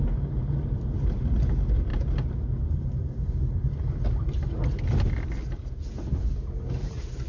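Car road noise heard inside the cabin: a steady low rumble of engine and tyres that eases as the car slows, with a single thump about halfway through.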